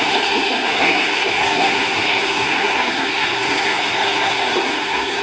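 FM World full-feed combine harvester running as it cuts and threshes standing wheat: a steady, even mechanical noise with no clear pitch.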